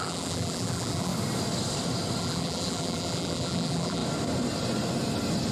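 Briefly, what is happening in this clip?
Double-stack intermodal container freight train passing close by at speed: steady, loud noise of steel wheels rolling on the rails, with some clickety-clack over the rail joints.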